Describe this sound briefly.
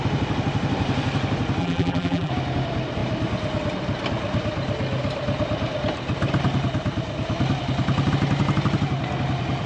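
Motorcycle engine running on the move at town speeds, its pitch sagging and picking up again as the throttle is eased and opened.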